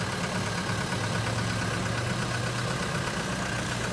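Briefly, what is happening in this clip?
UAZ off-roader's engine idling steadily, with no revving.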